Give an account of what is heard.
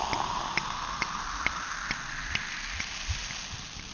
Sound effects > Objects / House appliances
Serving Champagne on Glass 3
Serving a full bottle of champagne in a glass. Can clearly make out the initial "gloob gloob" and afterwards the "fizz" of the bubbles.